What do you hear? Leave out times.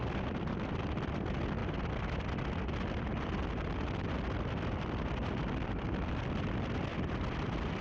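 Steady wind rush buffeting a camera mounted low on the outside of a Chevrolet Camaro 1LE beside its tyre, mixed with tyre and road noise as the car drives at speed.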